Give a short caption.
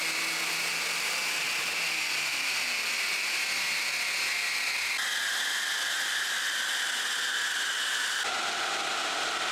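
BMW M54 straight-six fitted with a G-Power supercharger making a full-throttle pull on a rolling-road dyno.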